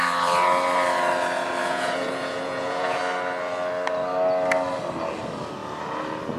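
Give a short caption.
Radio-controlled model airplane's motor and propeller running at flying power as it takes off and flies past.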